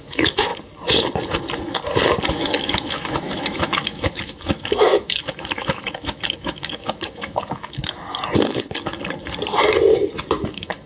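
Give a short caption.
Close-miked eating: a person biting, crunching and chewing food, with many short, crisp bite and chew sounds following one after another.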